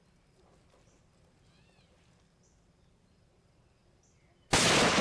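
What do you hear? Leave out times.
Insects chirping in an open field.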